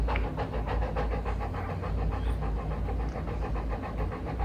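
A Saint Bernard panting steadily and rapidly with her tongue out, a mother dog in the middle of whelping her litter.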